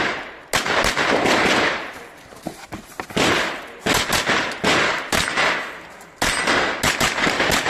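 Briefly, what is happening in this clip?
Pistol-caliber carbine fired in fast strings of several shots at a time, with short pauses between strings as the shooter moves. Each shot rings out with an echo.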